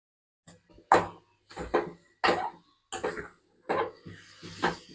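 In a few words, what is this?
dog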